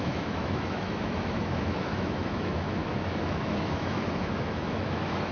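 Covered grain hopper cars of a freight train rolling past, a steady, even rushing noise of wheels on rail without distinct clicks.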